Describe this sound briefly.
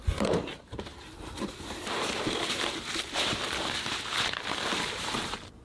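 Packaging being torn open and crumpled.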